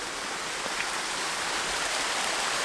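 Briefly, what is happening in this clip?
Footsteps of hikers walking on a dirt and gravel trail, a run of irregular scuffs and crunches.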